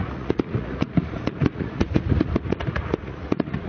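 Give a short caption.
Star mine fireworks barrage: a rapid, dense string of bangs and crackles from aerial shells launching and bursting.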